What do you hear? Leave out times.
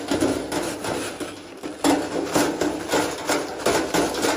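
Long wire-bristle engine-cleaning brushes being dropped and laid one after another onto the sheet-metal tray of a shop cart.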